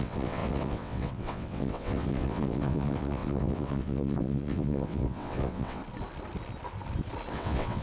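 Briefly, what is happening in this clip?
Mountain bike riding down a rough dirt trail: tyres running over loose soil and stones, with constant irregular knocks and rattles from the bumps.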